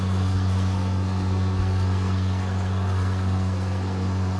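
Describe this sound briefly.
An engine running steadily at a constant low hum, its speed unchanging throughout.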